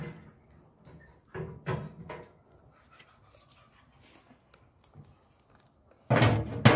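Metal fish skewers clinking and scraping against the sides of a sheet-metal smoker box, a few short rattles. Near the end, the metal lid goes onto the box with a loud clatter.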